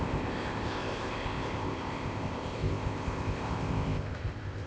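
Road traffic: a steady wash of passing vehicles on a multi-lane city road, with a van going by close. It cuts off about four seconds in.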